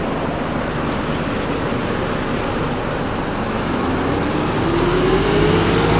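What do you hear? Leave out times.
Arriva hybrid double-decker buses driving past close by in city traffic, engine and tyre noise growing louder as they pass.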